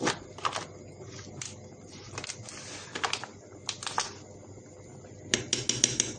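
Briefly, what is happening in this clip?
Spoon knocking and clinking against a steel stockpot as raw minced meat is worked into a boiling stew, over a steady bubbling. The knocks come irregularly, with a quick rattle of them late on.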